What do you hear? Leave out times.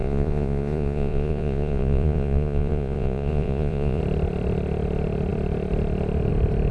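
Honda Monkey 110's single-cylinder four-stroke engine running at a steady cruising speed, its note holding even with no change in revs.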